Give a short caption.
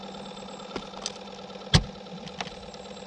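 Steady hum of a small motor, with a few sharp knocks.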